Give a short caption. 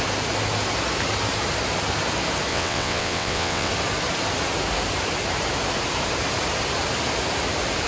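Water pouring over a low dam's spillway into a brook, a steady, even rush of falling water.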